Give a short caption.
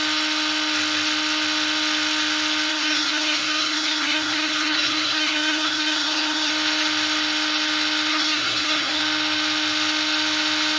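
Small hobby lathe's electric motor running steadily with a whine, spinning a balsa float body while sandpaper is held against it to shape it, adding a sanding hiss.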